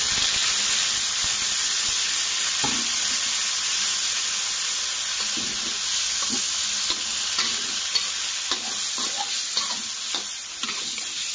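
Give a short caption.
Raw chicken pieces sizzling as they hit hot oil in a wok, stirred with a ladle that scrapes and knocks against the pan.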